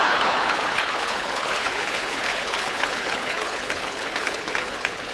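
Theatre audience applauding and laughing. It is loudest at the start and slowly dies away into scattered claps.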